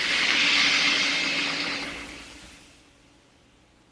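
Pineapple juice poured into a hot sauté pan of corn and oil, hissing loudly at once and dying away over about three seconds; the liquid deglazes the pan and starts steaming the corn.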